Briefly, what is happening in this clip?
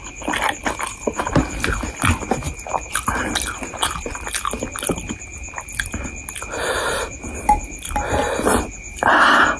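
Close-miked eating of noodle soup.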